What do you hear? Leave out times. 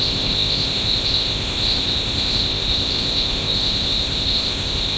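Crickets chirping in one unbroken high-pitched trill, over a low steady background hiss.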